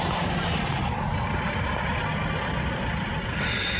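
Car cabin noise while driving: a steady low engine and road rumble, with a brief hissing swish near the end.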